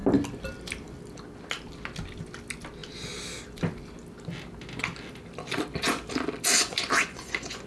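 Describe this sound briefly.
Close-miked eating of a vegan boil: chewing, with wet handling of sauce-covered corn on the cob and food in glass bowls, heard as irregular short clicks and smacks.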